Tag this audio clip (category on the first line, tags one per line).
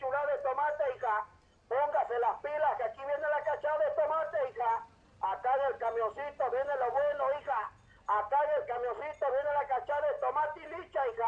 Speech > Solo speech
sonsonate
central
salvador
voice
field
recording
street
el
america
vendor